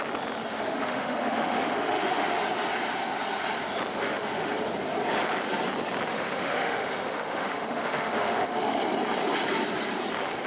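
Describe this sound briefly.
Model jet turbine engine of an RC F-16 running on the ground: a steady, loud rushing noise with a faint high whine that drifts up and down in pitch.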